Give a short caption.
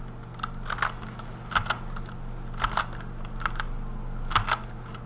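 Fast typing on a Redragon Kumara K552 mechanical keyboard with lubed Outemu Red linear switches: rapid, irregular runs of key clicks and keycap clatter over a steady low hum.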